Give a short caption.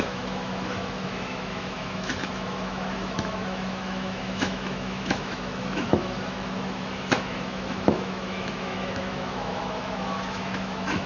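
Kitchen knife slicing red chilies on a plastic cutting board.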